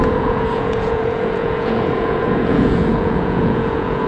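A steady motor hum with a constant tone that does not change in pitch or level.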